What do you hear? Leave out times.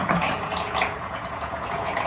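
Small electric motor from a vibrating toothbrush driving a toy boat's plastic propeller, running with a steady buzz while the propeller churns and splashes the bath water.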